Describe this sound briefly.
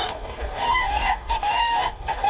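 A large flock of common cranes calling, with many calls overlapping throughout.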